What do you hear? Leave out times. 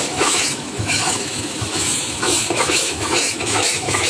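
Onion-tomato masala sizzling in an electric cooker's nonstick pan while a spoon stirs and scrapes through it in repeated strokes.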